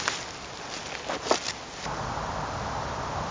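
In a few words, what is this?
tent zipper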